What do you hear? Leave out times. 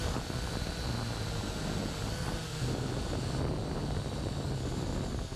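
FPV quadcopter heard from its own onboard camera.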